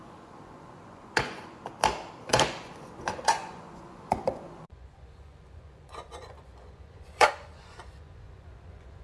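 Hard plastic parts of a utensil drainer basket and its clear drip tray knocking and clacking on a countertop as they are handled. There is a quick run of sharp knocks, then a few faint clicks and one loud clack near the end.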